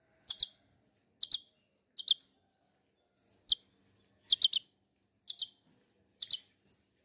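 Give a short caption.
Javan tesia calling.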